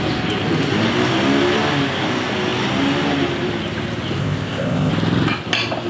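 A motor vehicle's engine running, its pitch rising and falling several times.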